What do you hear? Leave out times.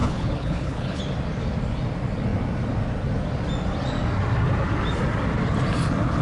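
Outdoor ambience.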